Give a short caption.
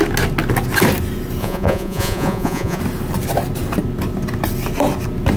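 Hands handling and opening a cardboard product box: scattered light taps, knocks and scrapes of fingers and flaps on the cardboard at irregular moments.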